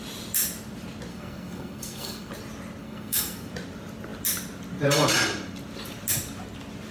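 Fingers and a ring clicking and scraping against a ceramic plate as rice is mixed by hand for eating: several short, sharp clicks at irregular intervals, with a short voice-like mouth sound about five seconds in.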